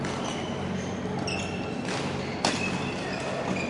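Badminton doubles rally: rackets hitting a shuttlecock and shoes squeaking on the court floor, over a steady low hum. The sharpest, loudest hit comes about two and a half seconds in.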